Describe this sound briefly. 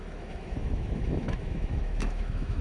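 A 1986 Mazda B2000's carbureted 2.0-litre inline four idling steadily. The driver's door is handled and opened.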